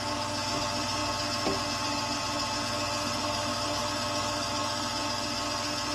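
Breville stand mixer running at a constant speed, its whisk attachment beating whipping cream in a stainless steel bowl: a steady motor hum and whine.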